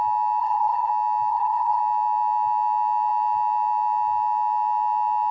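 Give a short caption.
Emergency Alert System attention signal.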